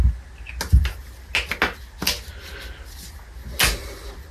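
About six separate sharp clicks and light knocks at irregular spacing, the loudest about three and a half seconds in: an old spark plug and its lead being handled on a small engine while setting up a spark test.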